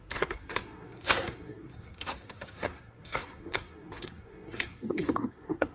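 Sharp, irregular clicks and knocks, about two a second, of chicken wings being tossed in sauce in a pan.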